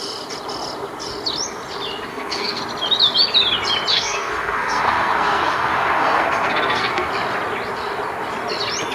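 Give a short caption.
Small birds chirping and twittering in short high calls over a steady low hum.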